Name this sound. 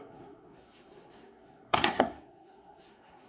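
baking pan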